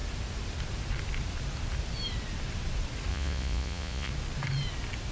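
Kitten mewing: three short, high mews, each falling in pitch, about two and a half seconds apart, with a few small clicks between them.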